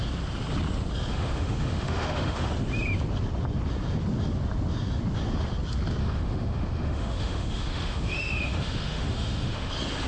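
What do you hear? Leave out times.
Wind buffeting the microphone over the rumble and rattle of a downhill mountain bike at race speed, tyres running over loose, rocky dirt, with scattered knocks as it hits bumps.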